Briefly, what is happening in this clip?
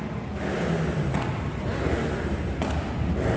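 Performance car engines revving and accelerating as cars drive off one after another, the revs rising and falling over and over with several engines overlapping.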